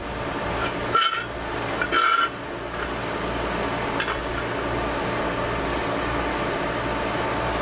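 Steel wheel rim clanking twice against threaded steel rods, with a short metallic ring each time, as it is set down over them. A steady low background noise fills the rest.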